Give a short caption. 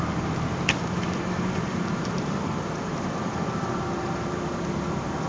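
Low, steady rumble of street traffic: a heavy vehicle's engine running as it pulls away, with cars passing.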